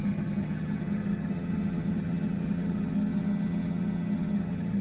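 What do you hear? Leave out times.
Fiat Uno petrol engine idling just after a cold start.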